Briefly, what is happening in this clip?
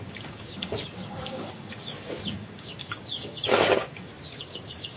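Chickens clucking.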